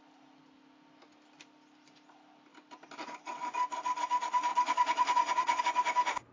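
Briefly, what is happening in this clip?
Hacksaw cutting a notch in 1/2 inch steel bar stock clamped in a bench vise: a few faint clicks.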